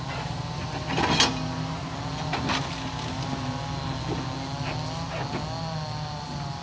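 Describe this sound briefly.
Kobelco hydraulic excavator with a log grapple working: its diesel engine runs steadily under load while the hydraulics whine, rising and falling in pitch with each swing and grab of the boom.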